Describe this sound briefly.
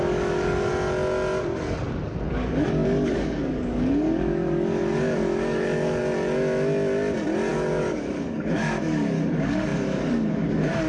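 Super stock race truck's engine heard from inside the cab under racing throttle, revs repeatedly dropping and climbing as the driver lifts and gets back on the gas.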